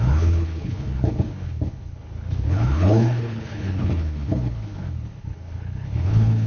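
Mini Cooper S (R53) supercharged 1.6-litre four-cylinder through a Borla cat-back race exhaust, blipped three times. Each rev rises and falls, with sharp pops from the exhaust as the revs drop back.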